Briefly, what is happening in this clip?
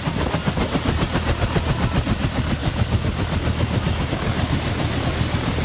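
Helicopter running on the ground close by: the rapid, even chop of its two-bladed main rotor over a steady high turbine whine.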